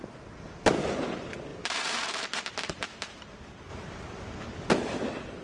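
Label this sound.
firework cake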